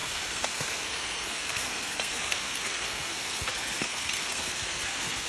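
Steady rain falling, a constant hiss with a few scattered drop ticks.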